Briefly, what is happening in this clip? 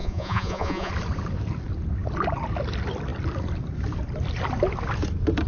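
Water moving against a fishing kayak's hull.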